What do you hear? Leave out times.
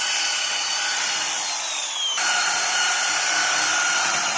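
Black+Decker corded drill spinning a sanding disc against the truck's steel body panels, in short clips that cut abruptly from one to the next, each with its own steady motor whine.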